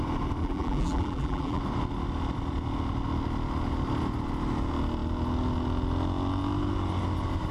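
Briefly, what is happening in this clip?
Motorcycle engine running steadily on a muddy gravel road, its pitch dipping and rising slightly a few times, over a steady rush of wind and road noise.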